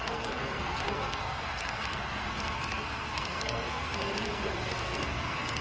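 Model train running on the layout track: a steady rumble with a faint rapid ticking of the wheels.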